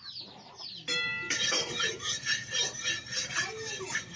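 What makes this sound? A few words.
rooster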